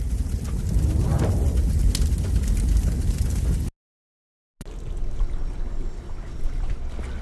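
Low rumbling ambient noise with a faintly watery quality, broken by about a second of dead silence midway.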